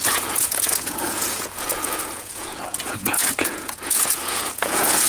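Rustling and crunching with many quick clicks and knocks of stones and gravel shifting, as someone scrambles through a tight, rubble-strewn passage, catching clothing on the rock.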